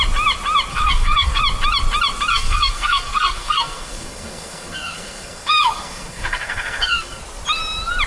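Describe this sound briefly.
Seagulls calling.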